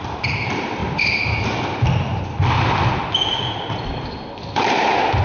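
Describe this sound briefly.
Squash rally.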